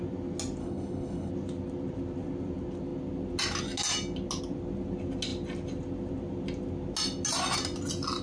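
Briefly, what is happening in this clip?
Knife and fork clinking and scraping on a plate as the skin is peeled off grilled eggplants: scattered light taps, with a few sharper clinks. A steady low hum runs underneath.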